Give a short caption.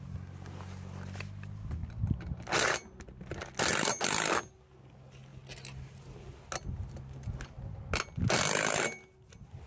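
Several short bursts from a cordless DeWalt drill/driver driving the bolts on a satellite dish mount's mast bracket, among sharp clicks and knocks of the metal mast and tools being handled. A low steady hum runs under much of it.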